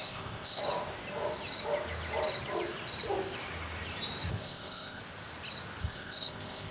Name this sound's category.
Soundscapes > Nature